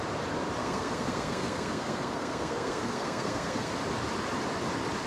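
Fast, tumbling river water rushing steadily in a riffle.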